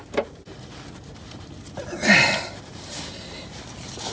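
A man's short, breathy grunt of effort, falling in pitch, about two seconds in, as he pulls the serpentine belt onto the alternator pulley. It comes after two faint knocks at the start.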